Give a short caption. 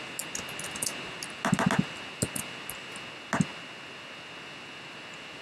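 Computer keyboard typing and mouse clicks.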